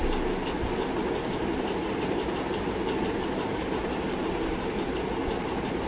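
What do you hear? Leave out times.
Steady mechanical hum of a small motor running.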